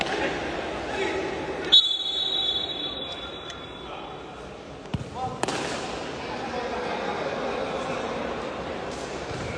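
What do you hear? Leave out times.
Futsal ball kicked and bouncing on a hard indoor court.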